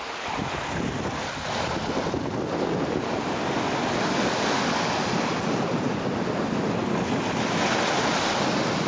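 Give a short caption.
Lake Michigan waves washing onto the shore, the surf swelling and easing, with wind buffeting the microphone.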